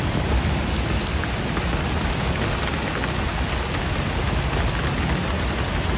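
Rain falling on a wet paved street during a hailstorm: an even, steady hiss with scattered faint ticks.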